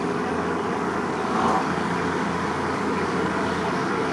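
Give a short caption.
Steady din of fire engines running at a fire scene, with indistinct voices in the background.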